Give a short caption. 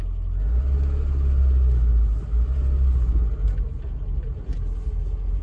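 Ford Escort Mk3's 1.1-litre Valencia OHV engine running while the car is driven and worked through the gears, heard from inside the cabin.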